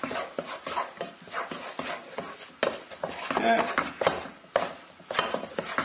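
Wooden spatula stirring mashed potato with butter and milk in a saucepan: irregular, soft, wet scraping strokes, with several sharp knocks of the spatula against the pan.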